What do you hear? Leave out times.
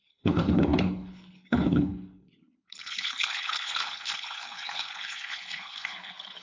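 Two heavy clunks with a short ring as potato pieces are tipped into a pot.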